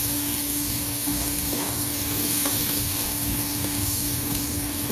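Red snapper sizzling steadily on a hot grill, over a faint low hum.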